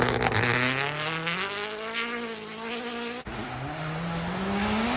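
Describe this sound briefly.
WRC Rally1 cars' turbocharged four-cylinder hybrid engines passing at speed, four cars in turn, each engine rising in pitch again and again as it accelerates through the gears and loudest as it goes by.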